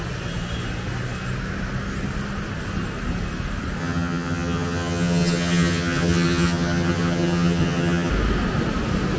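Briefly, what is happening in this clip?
Street traffic: motorcycle and car engines running past on a wet road, with a steady low hum and tyre noise.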